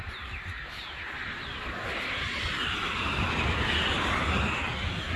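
Outdoor ambience: a few birds chirp over a low rumble, and a broad rushing noise swells about two seconds in and holds.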